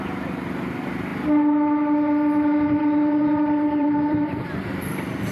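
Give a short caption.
A local passenger train running along the track, heard from on board as a steady rumble.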